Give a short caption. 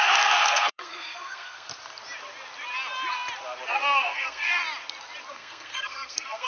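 Men's voices shouting and calling across an outdoor football pitch.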